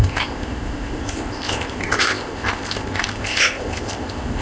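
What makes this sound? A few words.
food handling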